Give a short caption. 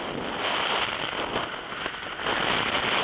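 Wind rushing over a helmet-mounted camera's microphone, mixed with a snowboard scraping over groomed snow at speed.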